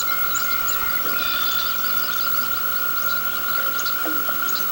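Marsh ambience at sunrise or sunset: many small birds chirping, over a steady high drone, with a few short low calls.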